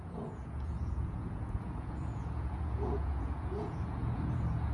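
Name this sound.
bird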